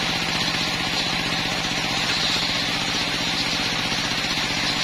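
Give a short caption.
Homemade circular sawmill running steadily, its motor drone joined by the large blade ripping lengthwise through a log.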